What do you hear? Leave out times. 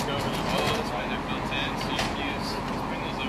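A large emergency truck's engine idling steadily.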